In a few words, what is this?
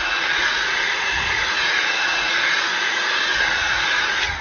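heat gun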